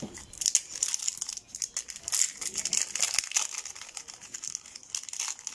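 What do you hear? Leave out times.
Foil wrapper of a Yu-Gi-Oh booster pack crinkling and tearing as it is ripped open by hand.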